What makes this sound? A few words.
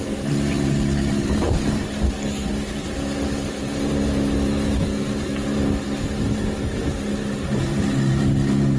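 car engine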